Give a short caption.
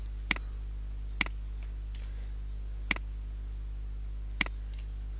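Computer mouse button clicking.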